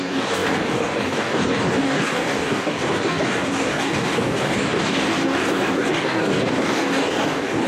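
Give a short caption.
Tank cars of a long freight train rolling past close by: a steady rumble of steel wheels on rail with rhythmic clickety-clack over the rail joints, and a low hum that fades in and out.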